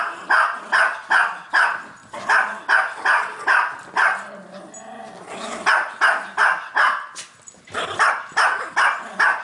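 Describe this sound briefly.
Yorkshire terrier barking during play.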